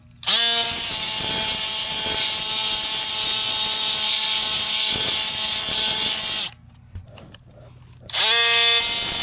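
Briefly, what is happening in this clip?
DeWalt cordless oscillating multi-tool with a diamond blade running against a concrete block wall, scraping hardened mortar from the joints.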